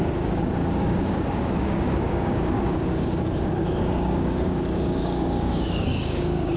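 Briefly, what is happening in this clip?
Rental go-kart running continuously on track, heard loud and close from the driver's seat.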